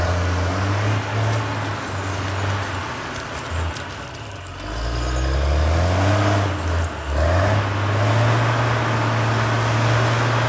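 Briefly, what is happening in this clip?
Caterpillar 535C grapple skidder's diesel engine working under load as it drags logs, its pitch shifting up and down with the throttle and rising in several revs.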